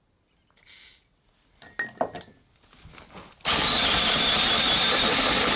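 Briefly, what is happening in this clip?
DeWalt cordless drill boring into steel in three long runs with short pauses between, the bit giving a steady high squeal as it cuts.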